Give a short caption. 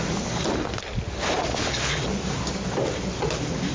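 A group of people swinging short training ropes in circles around their bodies: scattered irregular swishes and soft taps, over a steady low hum.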